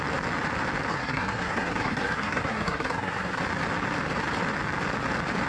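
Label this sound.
vehicle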